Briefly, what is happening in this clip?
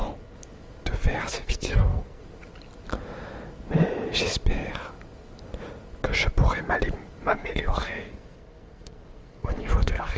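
Close-miked French whispering for ASMR, in short phrases with brief pauses between them.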